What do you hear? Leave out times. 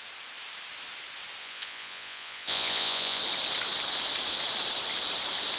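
Steady outdoor hiss picked up by a trail camera's microphone at a creek.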